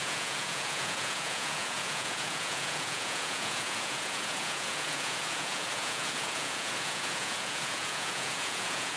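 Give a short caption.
Small creek waterfall cascading over stepped rock ledges: a steady, even rush of splashing water.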